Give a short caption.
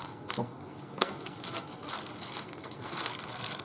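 Clear plastic bag of plastic model-kit sprues being handled and opened: irregular crinkling and rustling of the thin plastic, with a few sharper crackles.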